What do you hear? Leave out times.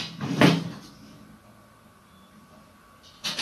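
Sheet-metal oven panel knocking and clattering as it is handled while the new bottom heating element is fitted to it, in two clusters of sharp metallic knocks.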